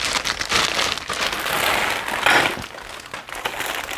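Clear plastic parts bags of RC kit parts crinkling as they are handled, with the hard plastic parts inside shifting. One sharp knock comes about two and a half seconds in.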